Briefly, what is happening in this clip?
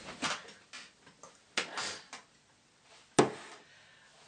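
A few scattered knocks and clatters, like objects being handled.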